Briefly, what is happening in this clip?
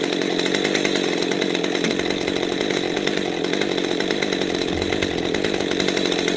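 Husqvarna 550 XP Mark II two-stroke chainsaw idling steadily after a cut.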